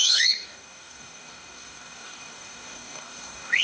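African grey parrot whistling: a loud burst of swooping whistles in the first half-second, then one short rising whistle just before the end.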